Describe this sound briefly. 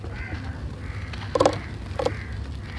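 Dry, gritty sand-cement ball crushed and crumbled by hand, with sharp cracks as chunks break off, over a steady low hum. Bird calls repeat in the background.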